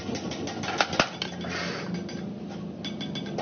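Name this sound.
metal tapping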